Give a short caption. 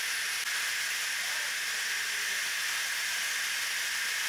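Continuous loud hiss of steam from a Hunslet Austerity 0-6-0 saddle-tank locomotive standing over the ash pit while its fire is being disposed of. The hiss is steady and even, with no pulses or changes.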